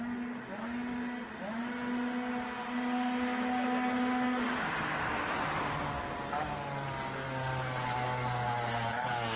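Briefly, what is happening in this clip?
Beta Ark scooter's two-stroke Minarelli engine with a 70 cc Malossi cylinder and Malossi exhaust, pulled at full throttle on a test run.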